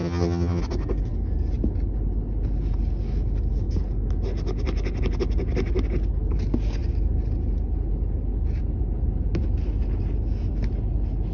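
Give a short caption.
A copper penny scratching the coating off a scratch-off lottery ticket in intermittent spells of short strokes, over a steady low rumble.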